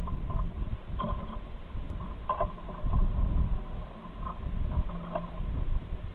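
Low, uneven rumbling noise, typical of wind buffeting the microphone, with a few faint short sounds above it.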